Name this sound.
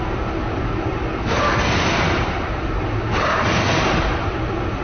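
whoosh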